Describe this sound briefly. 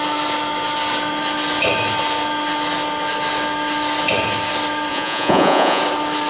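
Barwell ECO Plus rubber preforming machine running while it makes silicone O-ring preforms.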